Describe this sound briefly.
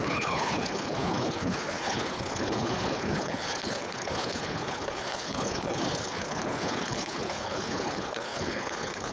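Mountain bike rolling along an asphalt road: steady road and wind noise with frequent irregular sharp clicks and rattles from the bike.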